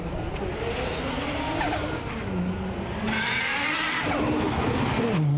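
Nissan Skyline R33 engine revving up and down through the gears as the car climbs a steep hill-climb course, with tyres squealing for about two seconds near the middle.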